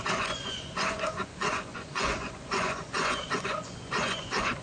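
A knife blade scraped again and again along a magnesium fire-starter block's flint striker, about two rasping strokes a second, throwing sparks into a pile of dry leaves and tinder.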